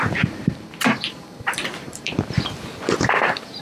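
Handling sounds of a cardboard CD box set being taken down from a shelf: light knocks and rustles, scattered and irregular.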